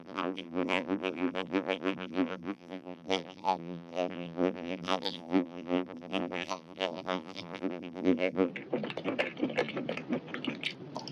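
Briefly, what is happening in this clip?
Close-miked chewing and biting of a saucy chickpea and jackfruit curry with rice: irregular mouth clicks and squelchy chewing.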